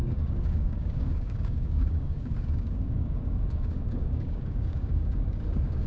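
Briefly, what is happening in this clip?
Mitsubishi Fuso Aero Ace coach's diesel engine and road noise heard from inside the cabin while driving: a steady low rumble whose engine note rises and falls a little with speed.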